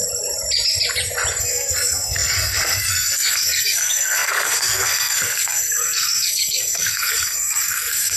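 Tropical forest ambience: birds chirping over a steady high-pitched insect drone, with a few soft rustles a little over half a second in.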